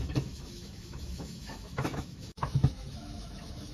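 Metal side-dish bowls being set down on a restaurant table: a run of light clinks and knocks, with a sharper cluster of knocks a little past halfway.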